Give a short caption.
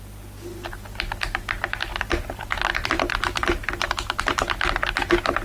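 Fast, steady typing on a 60% mechanical keyboard with 205g0-lubed Akko CS Matcha Green tactile switches, PBT keycaps, a polycarbonate plate and the tempest tape mod: a dense run of keystroke clacks with a few brief pauses.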